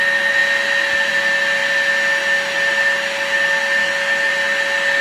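Milwaukee M18 FUEL PACKOUT 2.5-gallon cordless wet/dry vacuum running with a loud, steady whine. Its hose is sealed under water in a bucket, so the motor is straining to draw the water up the hose.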